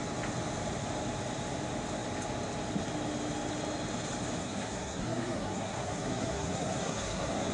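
Steady rumble and rush around a semi truck burning fully in flames, with a constant engine-like hum running under it and no distinct events.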